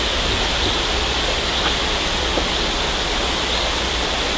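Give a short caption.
Outdoor nature ambience: a steady low rumble and an even hiss.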